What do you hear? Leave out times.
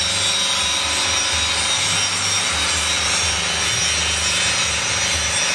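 Hydraulic power pack running: a 5 hp electric motor driving a 6 cc gear pump, with a steady loud mechanical whir and hiss.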